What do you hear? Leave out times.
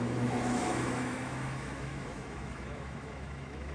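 Road traffic running past.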